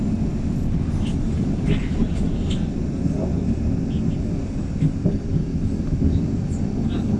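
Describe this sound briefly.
Inside a 2019 MAN 18.310 compressed-natural-gas city bus with a Voith automatic gearbox on the move: a steady low engine and road drone with small clicks and rattles from the body.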